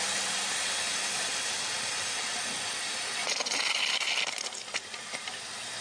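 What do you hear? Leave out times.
Steady steam hiss from a 3.5 oz injector on a miniature live-steam locomotive, with steam turned on so that it lifts and feeds water into the boiler.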